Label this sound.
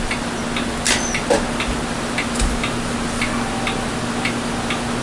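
ticking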